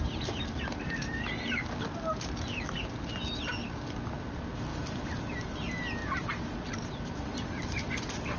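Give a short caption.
Backyard chickens, including 11-week-old chicks, clucking and giving short high peeps as they forage and peck.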